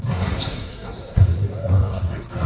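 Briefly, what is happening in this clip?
Basketballs bouncing on a hardwood gym floor during a pickup game, with repeated sharp knocks, mixed with players' indistinct voices in a large gym.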